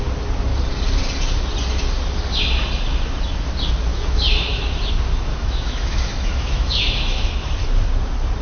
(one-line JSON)
{"title": "Chania 731 00, Crete, walk in the tunnel", "date": "2019-05-07 16:30:00", "description": "tunnel under the highway", "latitude": "35.51", "longitude": "23.95", "altitude": "45", "timezone": "Europe/Athens"}